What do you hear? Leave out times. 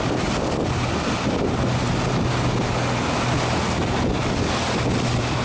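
Yamaha 200 outboard motor running at a steady, even pitch as the boat trolls, under the wash of its churning wake and wind buffeting the microphone.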